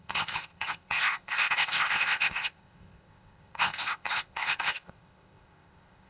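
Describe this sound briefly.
Fennec fox scratching with its claws at a wooden wall.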